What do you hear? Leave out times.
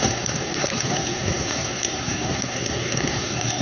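Wood campfire burning: a steady hiss of flames with scattered sharp crackles and pops from the logs, a few of them louder.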